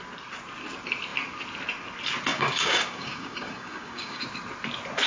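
Chewing sounds of a person eating a small cheeseburger slider: quiet, wet mouth clicks, with a few louder smacks about two and a half seconds in and again near the end.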